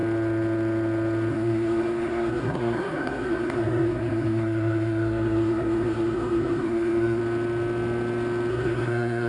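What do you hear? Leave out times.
Electric motor and propeller of an RC flying wing running at steady cruise throttle, heard from on board: a steady whine that rises and falls slightly in pitch now and then.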